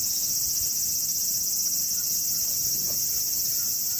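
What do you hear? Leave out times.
Loud, steady, high-pitched insect chorus that carries on without a break.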